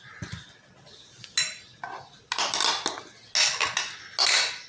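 A spoon scraping and clinking against the marinade bowl as thick red marinade is scraped out over chicken pieces: about four sharp strokes from one and a half seconds in, the loudest near the end.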